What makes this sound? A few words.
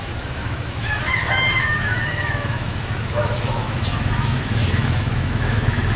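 rooster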